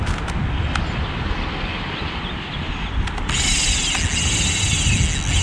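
Wind buffeting the microphone, with a few light clicks, then a spinning reel being cranked to retrieve the lure, a fine whirring that starts about halfway in and stops shortly before the end.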